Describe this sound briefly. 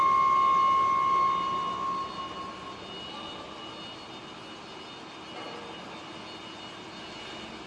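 Flat-bed CNC lathe running.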